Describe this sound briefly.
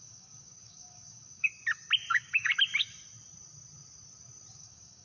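Bulbul singing.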